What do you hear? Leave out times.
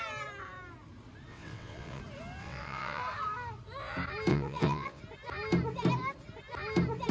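Young children's high-pitched voices squealing and shouting while playing rough.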